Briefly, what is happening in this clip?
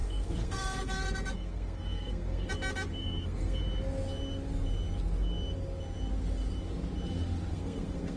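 Heavy diesel engines of an excavator and dump trucks running steadily.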